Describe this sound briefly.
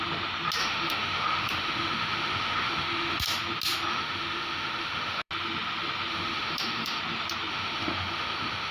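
Sharp metallic clicks, several in close pairs, from a click-type torque wrench tightening cylinder head bolts, each click the sign that the set torque has been reached. A steady faint hum runs underneath.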